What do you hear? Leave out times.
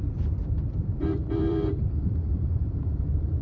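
Steady low road and engine rumble heard from inside a moving car.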